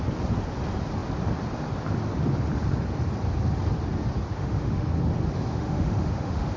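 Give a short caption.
Gusty wind buffeting the microphone.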